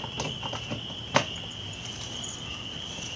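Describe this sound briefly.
A steady, high cricket trill, with a handful of light clicks and knocks as hands work at a galvanized pipe lamp and its valve-handle switch.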